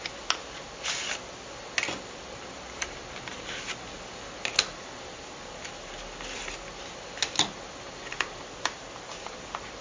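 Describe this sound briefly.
Hands handling a leather bifold wallet: plastic cards slide in and out of the leather card slots and the wallet is opened and folded. These come through as scattered short clicks and rustles at irregular intervals.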